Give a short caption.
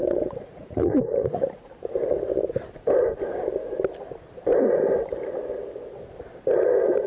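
Underwater.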